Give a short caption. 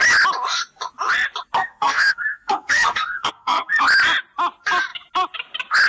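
Black-crowned night heron ('koak') calls.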